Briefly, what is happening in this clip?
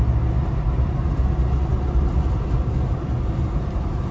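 Steady noise of a car cruising on a multi-lane road, heard from inside the cabin: tyre and engine noise, heaviest at the low end.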